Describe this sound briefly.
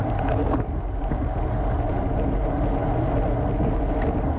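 Steady, loud rush of wind buffeting the microphone of an action camera on a racing bicycle moving at 20 to 30-odd mph.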